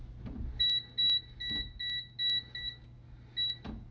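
Kaiweets HT208D clamp meter's non-contact voltage (NCV) alarm beeping rapidly, about four short high beeps a second starting about a second in, then a pause and another beep near the end. The beeping is the meter sensing live wires in a breaker panel.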